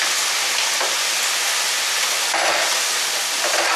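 Diced onions sautéing and sizzling in fat in a skillet, a steady faint hiss. A spatula scrapes and stirs them in the pan once about two and a half seconds in and again, louder, near the end.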